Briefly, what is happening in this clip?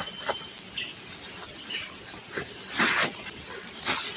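Steady high-pitched buzz of jungle insects.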